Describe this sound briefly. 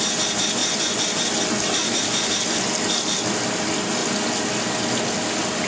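Amada Wasino Meister V3 CNC surface grinder running, its abrasive wheel grinding a steel punch: a steady grinding hiss with a high whine, with coolant splashing at the wheel.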